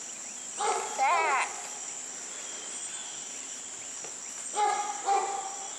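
Steady high-pitched drone of crickets or other insects, with short chicken calls over it: a pair about a second in, one of them a wavering crow-like call, and another pair near five seconds.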